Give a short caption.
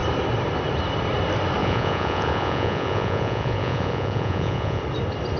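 Jet airliner engines running steadily.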